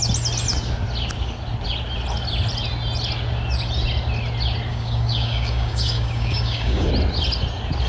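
Songbirds chirping and trilling, many short calls overlapping, over a steady low hum.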